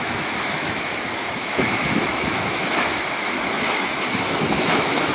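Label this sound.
sea waves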